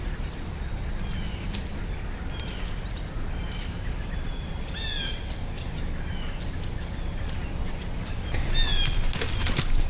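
Wind buffeting the microphone with a steady low rumble, while a songbird gives short downward-slurred chirps several times. Near the end comes a louder stretch of noise with a couple of sharp clicks.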